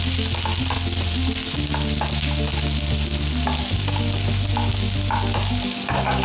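Chopped onions and green chillies sizzling in hot ghee in a nonstick pan, stirred with a wooden spatula that gives frequent light scrapes and taps against the pan.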